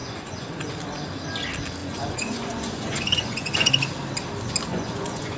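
Soft chirping of small caged parakeets, with a quick run of short, high chirps about halfway through.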